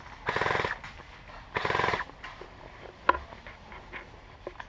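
Two short bursts of full-auto fire from an airsoft electric rifle, each about half a second long and a little over a second apart. A single sharp snap follows a little after three seconds in.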